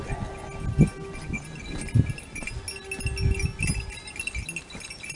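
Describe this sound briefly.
A pack of hunting dogs over a shot roe deer, whining and yelping, mixed with several steady high ringing tones and scuffling thumps.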